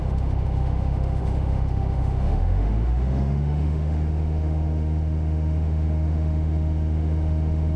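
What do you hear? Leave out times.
Cessna 172's piston engine and propeller heard from inside the cockpit, running at low power.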